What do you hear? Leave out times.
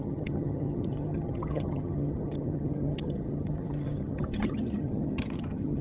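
A boat engine runs steadily at low, even revs, a continuous low hum. Small clicks and taps from handling fishing tackle are scattered over it.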